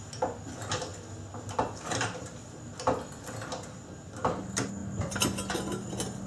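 Scattered light clicks and knocks, like metal tools or equipment being handled, over a faint steady hum. A steady low tone joins about four seconds in.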